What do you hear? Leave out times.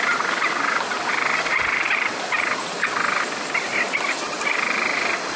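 Wild turkeys calling while they fight.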